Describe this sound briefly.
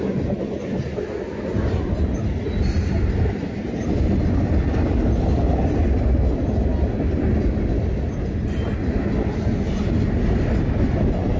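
Freight train's tank cars and covered hopper cars rolling past at a grade crossing: loud, continuous rumble of steel wheels on the rails with irregular clanks and clatter.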